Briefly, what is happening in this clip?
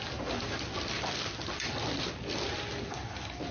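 Wooden spoons being picked up and handled, giving irregular light clicks and knocks of wood against wood.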